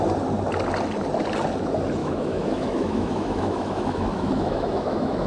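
Steady rushing of water pouring through a dam spillway.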